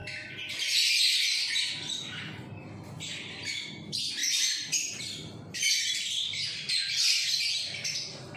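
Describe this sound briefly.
A room full of caged small birds chirping and squawking together in a dense, continuous chatter that swells and fades in waves.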